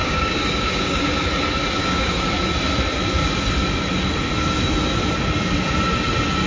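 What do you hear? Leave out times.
Train in the station.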